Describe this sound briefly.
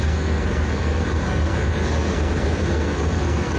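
Pakistan Railways GEU-20 (GE U20C) diesel-electric locomotive standing and idling: its V12 diesel engine gives a steady low rumble.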